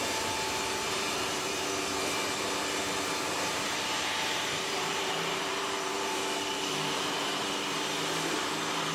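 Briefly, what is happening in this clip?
CNC router cutting a wooden panel: a steady spindle whine over the hiss and rasp of the cut.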